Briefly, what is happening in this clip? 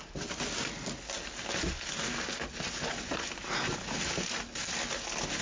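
Plastic bubble wrap crinkling and crackling in irregular bursts as it is handled and pulled off a small box by hand.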